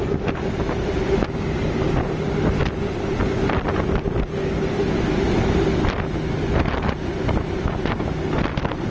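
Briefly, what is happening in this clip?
Shorts Skyvan's twin turboprop engines droning steadily in flight, with wind rushing and buffeting the microphone through the open rear door.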